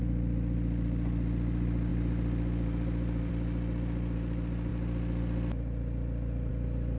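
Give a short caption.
McLaren 765LT's twin-turbo V8 idling steadily.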